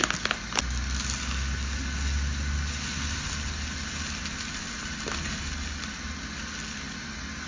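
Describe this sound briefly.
Loose green tea leaves shaken from a crinkly foil-lined bag into a wire-mesh strainer: a dry rustling hiss.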